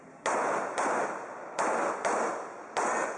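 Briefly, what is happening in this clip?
Pistol fired in quick pairs.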